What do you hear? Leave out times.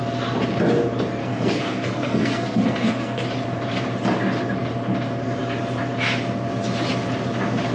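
Metal knocks, scrapes and rattles from commercial washers being shifted on a hand pallet jack.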